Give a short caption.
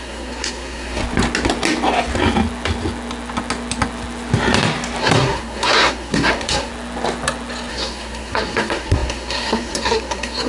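Screwdriver turning screws out of the sheet-metal shield of a slim 5.25-inch floppy drive, with irregular small clicks, scrapes and taps of metal as the drive is handled.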